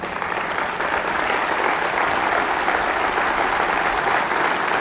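Audience applauding: the clapping starts at once, builds over the first second or so, then holds steady.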